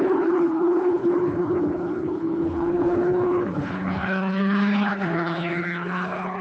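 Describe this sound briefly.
Racing two-stroke motorcycle engines from a pack of 250 cc road-racing bikes at full throttle, a dense wavering engine noise.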